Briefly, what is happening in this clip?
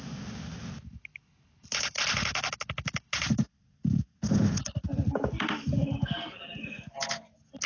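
Computer keyboard typing in quick, irregular runs of keystrokes.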